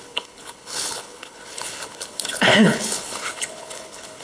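Close-up mouth sounds of someone biting and chewing raw leafy greens (lalapan), with small crisp crunches and clicks. A short loud vocal sound breaks in about two and a half seconds in.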